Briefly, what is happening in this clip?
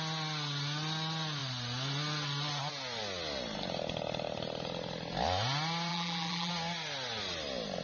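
Two-stroke chainsaw cutting through a felled teak log. The engine runs at high revs during each cut, and several times the revs fall away and climb again as the throttle is eased and reapplied.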